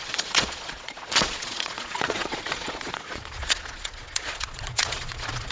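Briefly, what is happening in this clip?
A series of irregular sharp cracks and crunches, about a dozen, spaced unevenly.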